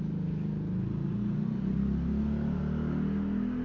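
A motor scooter passing close by, its engine note rising slightly in pitch and strongest around two to three seconds in.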